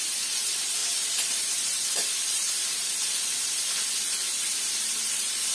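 Pork ribs sizzling in oil in a frying pan: a steady, even hiss, with a single sharp click a little over one and a half seconds in.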